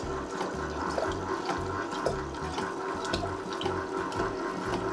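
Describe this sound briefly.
Tarrington House ice cream maker running, its motor turning the stirring paddle with a steady hum, pulsing rumble and scattered clicks, while the liquid ice cream mix is poured into the turning bowl.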